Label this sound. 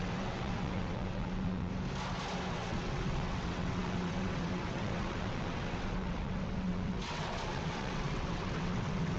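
concrete mixer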